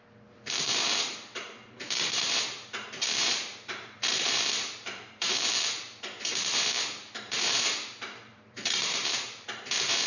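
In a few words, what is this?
welder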